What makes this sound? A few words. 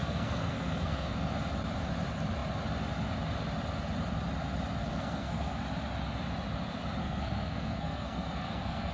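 machine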